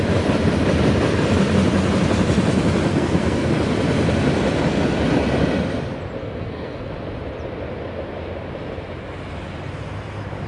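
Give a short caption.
Freight cars of a CSX manifest train, tank cars and boxcars, rolling past close by, their steel wheels rumbling and clattering on the rails.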